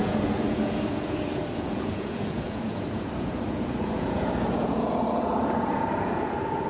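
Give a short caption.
A 485 series express electric train rolls slowly past into the station, its wheels and brakes squealing as it slows.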